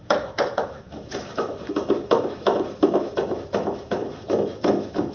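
Hand tool clicking steadily, about two to three clicks a second, as the screw holding a side combination lamp is undone.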